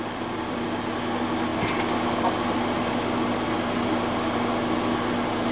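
Steady mechanical hum with a few fixed low tones, like a running air conditioner or fan, with a faint click or two about one and a half seconds in as the hydraulic hand crimper is pumped.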